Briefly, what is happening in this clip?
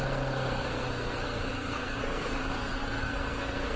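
BMW G310 GS single-cylinder engine running while the bike is ridden, with wind rushing over the microphone.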